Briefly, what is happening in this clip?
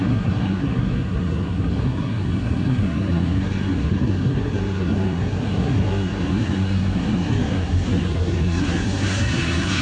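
Dash 8 turboprop airliners running, a steady propeller drone.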